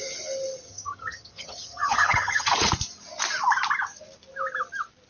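Turkeys giving short high calls, several in quick succession between about one and a half and three and a half seconds in, with a sharp click about two and a half seconds in.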